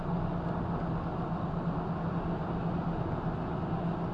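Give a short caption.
Semi truck cruising on the highway, heard from inside the cab: a steady diesel engine drone over tyre and road noise.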